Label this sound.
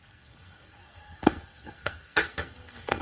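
basket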